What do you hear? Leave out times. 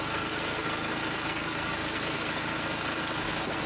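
Mini Cooper SD's four-cylinder turbodiesel idling steadily.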